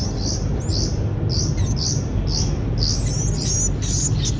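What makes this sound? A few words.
baby birds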